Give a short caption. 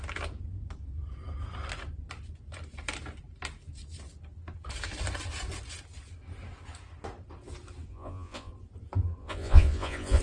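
Food-prep handling at an Instant Pot's stainless steel inner pot: a loud, wet rush as chunks of raw beef slide off a cutting board into the pot.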